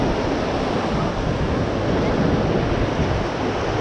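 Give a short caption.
Ocean surf breaking and washing up the beach, a steady rush that swells and eases.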